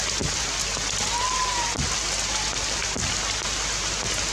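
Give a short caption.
Steady rain falling on forest leaves, a constant hiss broken by irregular sharp drips.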